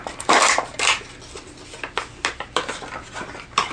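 A fishing-lure package being pulled open by hand: crinkling and tearing, loudest about half a second in, then a run of sharp clicks and snaps as the spoon comes free.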